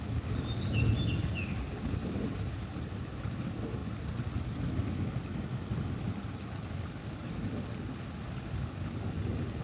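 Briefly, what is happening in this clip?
Low, unsteady wind noise on the microphone by a slow creek.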